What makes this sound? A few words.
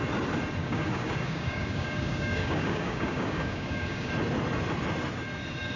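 freight train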